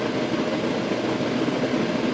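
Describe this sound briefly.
DreameBot Z10 Pro's auto-empty base running its suction motor at full power, pulling dust and pet hair out of the robot's dustbin into the base's bag.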